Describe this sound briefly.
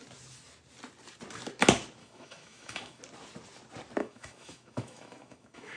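Cardboard mailing box being pried open by hand.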